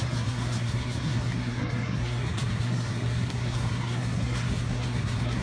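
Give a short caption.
Paintbrush scrubbing acrylic paint onto paper in many short strokes, over a steady low hum.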